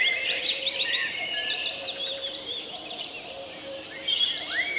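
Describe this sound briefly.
Many small songbirds singing at once, a dense chorus of quick overlapping chirps and trills.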